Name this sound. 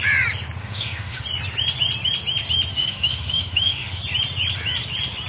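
songbird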